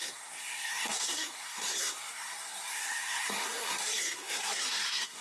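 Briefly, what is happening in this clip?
Handheld electric power tool smoothing the wooden hull planks of a boat in quick, short repeated passes.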